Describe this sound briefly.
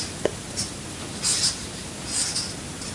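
Felt-tip marker drawing on paper in short, faint scratching strokes.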